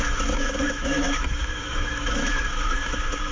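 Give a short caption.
Dirt bike engine running on a rough trail, the throttle opened and closed over and over.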